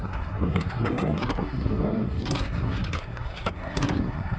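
Stunt scooter's wheels rolling over concrete, a steady rumble, with a few sharp clacks in the second half.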